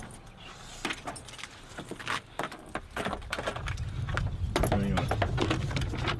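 Dog leash clips and chain leads jingling and clicking as dogs on leashes and harnesses are handled in an SUV's cargo area: a string of sharp metallic clicks over a low steady rumble that grows louder about four seconds in.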